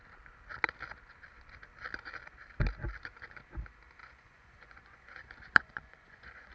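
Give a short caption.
Skiing descent: a steady hiss of snow scraping under the rider sliding downhill, broken by sharp knocks and bumps.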